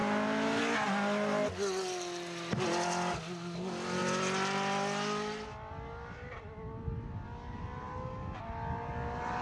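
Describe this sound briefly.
Rally cars driven hard along a tarmac stage, their engines revving up through the gears, the pitch climbing and dropping back at each shift.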